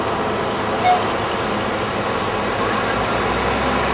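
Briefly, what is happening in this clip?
Steady rushing of the Niagara River rapids, a constant even roar of white water.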